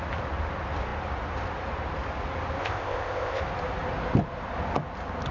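Two sharp clicks about half a second apart, a little past halfway: the driver's door of a 2017 Toyota Tacoma being unlatched and swung open. Under them, a steady low outdoor rumble.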